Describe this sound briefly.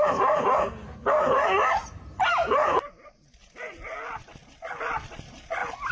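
A dog crying out in distress.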